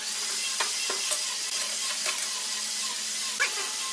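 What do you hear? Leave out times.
Thin wooden strips being set down and shifted on a wooden workbench.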